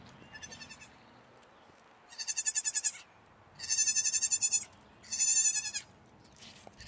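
Nigerian dwarf goat kid bleating: a faint call about half a second in, then four loud, high-pitched, wavering bleats, each under a second long and about a second and a half apart.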